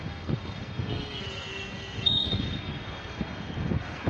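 Road traffic noise, a steady rumble of vehicle engines with irregular surges. A short, high-pitched beep sounds a little past two seconds in.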